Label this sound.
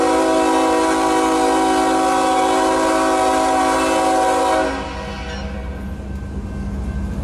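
locomotive horn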